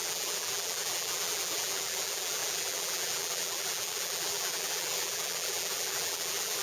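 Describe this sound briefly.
Steady, loud rush of a roughly 13-metre waterfall pouring over its ledge at high water.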